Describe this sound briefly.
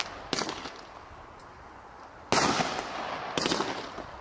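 Whiskey Tango 500-gram fireworks cake firing.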